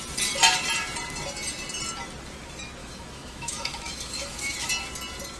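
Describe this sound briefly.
A neighbour's wind chimes ringing irregularly: several notes of different pitch strike, overlap and fade out.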